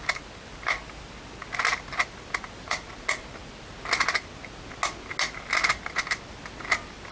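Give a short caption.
Custom magnetic Rubik's Clock being solved at speed: rapid, irregular clicking as its pins are pushed and its dials are turned into place by hand, with some quick runs of clicks close together.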